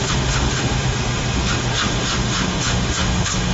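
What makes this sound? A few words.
paintbrush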